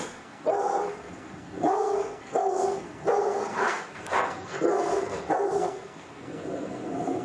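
Adult female Rottweiler barking repeatedly, about ten short barks spaced roughly half a second to a second apart.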